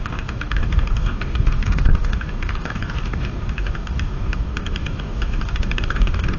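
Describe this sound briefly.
Patio umbrella being opened and adjusted on its pole: quick light clicking and rattling, muffled through a waterproof camera housing, with a couple of louder knocks.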